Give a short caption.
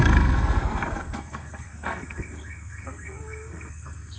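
RK25 compact tractor's diesel engine idling.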